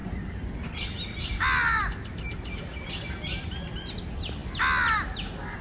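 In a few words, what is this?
crow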